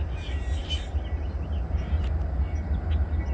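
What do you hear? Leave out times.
Distant diesel freight train approaching.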